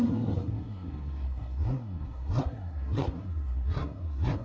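Jet boat's junkyard 5.3 LS V8 running with a low rumble, a brief rev rising and falling at the start. From about two seconds in, short slaps repeat roughly every 0.6 s, which fit the hull hitting small waves. The engine is running on oversized injectors with poor fueling.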